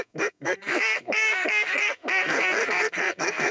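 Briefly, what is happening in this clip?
Duck calls blown by two hunters.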